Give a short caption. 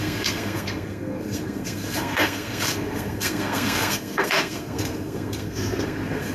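Carrom striker flicked across a wooden carrom board and clacking into the wooden carrom men.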